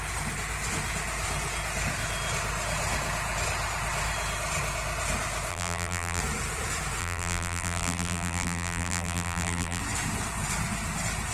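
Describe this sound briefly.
Hino tronton truck's diesel engine idling steadily.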